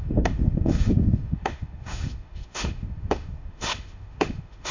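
Short strokes of a hand plane shaving wood, about two a second, as the dovetail joints of a drawer are planed flush.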